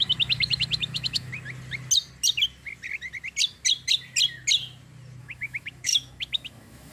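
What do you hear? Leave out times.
Caged kecial kombo songbird singing in full voice: a long run of short, fast, high trilled phrases with brief pauses between them.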